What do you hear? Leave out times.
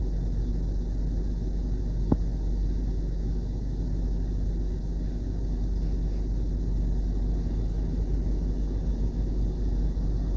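Western Star garbage truck's diesel engine idling steadily.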